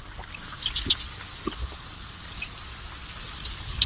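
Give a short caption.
Dal kachoris deep-frying in plenty of hot oil in a karahi: a steady sizzle with scattered crackles and pops.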